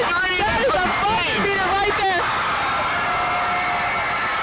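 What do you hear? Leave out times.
Gymnasium crowd and players screaming and cheering at a game-winning buzzer-beater three-pointer.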